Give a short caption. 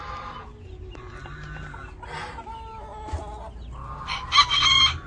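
Chickens clucking.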